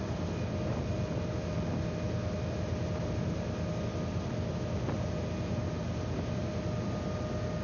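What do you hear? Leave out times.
Motorboat engine running steadily at cruising speed: a constant low drone with a steady whine over it, and water churning in the wake.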